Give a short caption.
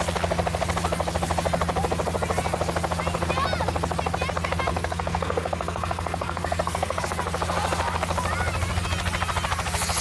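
Bell helicopter's rotor beating steadily at a constant loud level as it hovers low and sets down on its skids.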